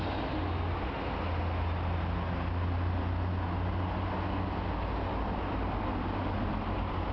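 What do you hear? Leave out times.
A motor vehicle in motion: steady engine and road noise, with a low hum that shifts in pitch now and then.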